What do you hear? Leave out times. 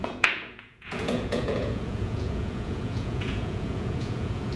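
Pool break shot.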